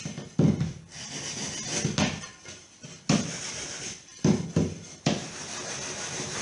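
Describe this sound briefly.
Kitchen scouring pad scrubbed hard over a wooden picture frame in irregular strokes, several starting with a sharp knock, roughing up the old finish before painting.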